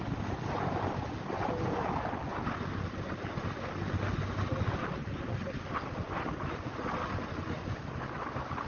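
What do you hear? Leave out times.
Wind rushing over the microphone of a moving motorcycle, with the bike's engine running underneath as it cruises along.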